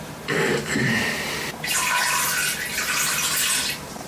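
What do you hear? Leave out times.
Splashing into toilet-bowl water.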